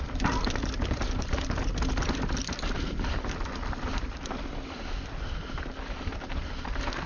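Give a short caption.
Mountain bike riding fast down a rough trail: tyres rolling and crunching over dirt, rock and dry leaves, with steady rattling and knocking from the bike over the rough ground and a heavy low rumble.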